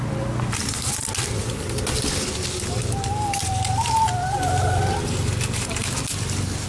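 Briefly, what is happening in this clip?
Scattered sharp clicks and knocks over a steady low hum.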